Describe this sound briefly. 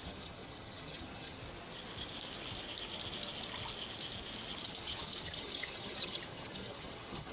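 Dense, steady high-pitched shrill of summer insects, with a few sharp clicks scattered through it.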